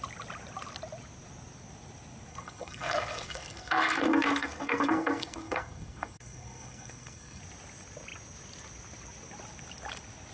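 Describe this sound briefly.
Shallow pond water sloshing and splashing as a person wades and moves about in a round tub boat, in irregular bursts.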